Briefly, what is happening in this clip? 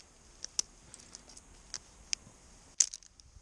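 Scattered light clicks and metallic clinks of tree-climbing hardware, carabiners and a rope device on the climbing line, as it is handled on the rope.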